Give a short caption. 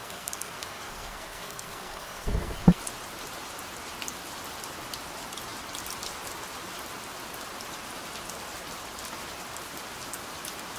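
Steady rain falling, an even hiss with scattered faint drop ticks.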